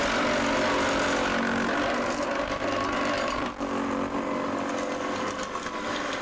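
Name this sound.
ice shaver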